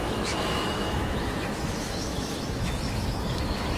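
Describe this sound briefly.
Birds at a balcony feeder over a steady low city hum.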